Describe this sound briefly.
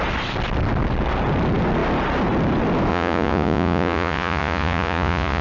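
Go-kart engine running at speed through the corners, mostly buried under heavy wind buffeting on the onboard camera's microphone. The sound is very loud and near full scale.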